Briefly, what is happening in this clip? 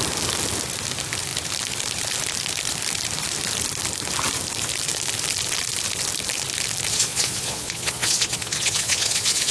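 Tarp-and-tent pitching in sleety snow.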